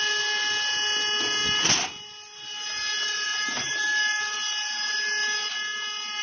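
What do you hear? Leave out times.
Electric log splitter's motor and hydraulic pump running with a steady, high drill-like whine.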